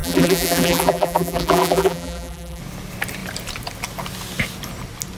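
Clicking and rattling of small hard objects being handled for about two seconds, then quiet with a few faint ticks.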